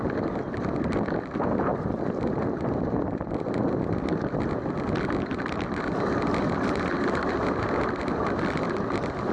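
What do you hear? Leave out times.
Steady hiss of bicycle tyres rolling on rain-soaked pavement, mixed with wind noise on the microphone.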